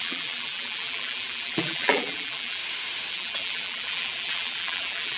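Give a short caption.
Marinated chicken pieces sizzling steadily in hot coconut oil in a metal kadai.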